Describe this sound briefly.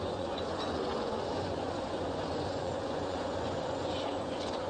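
Mobile crane engine running steadily: a low rumble with a faint steady whine over it and a few light knocks.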